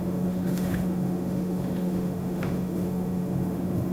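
Mouth chewing a bite of fresh yellow date, faint and wet, with a few soft clicks. A steady low hum runs underneath.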